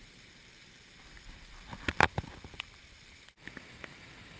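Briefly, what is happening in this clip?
Flash-flood waterfalls pouring down the canyon walls and muddy floodwater rushing, a steady noise.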